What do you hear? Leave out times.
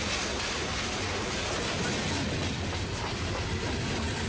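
Freight train cars rolling past close by: a steady rumble of steel wheels on rail with a rhythmic clickety-clack.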